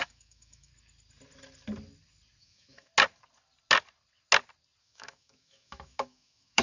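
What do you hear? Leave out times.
Machete chopping into a bamboo pole.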